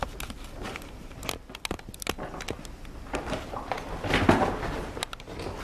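Footsteps crunching over debris and rubble on a hard floor, with scattered clicks and crackles underfoot that become denser and louder about halfway through.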